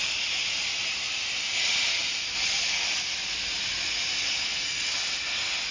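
Compressed air hissing steadily from an air-hose nozzle held in the valve of a PVC Zodiac inflatable boat tube as the tube is inflated.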